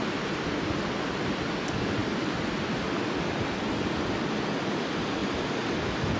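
Steady outdoor rushing noise, like moving air or water, with a couple of faint clicks.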